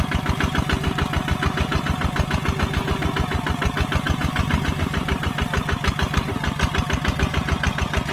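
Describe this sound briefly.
Kubota ZT140 single-cylinder diesel engine running steadily while plowing, with a fast, even firing beat.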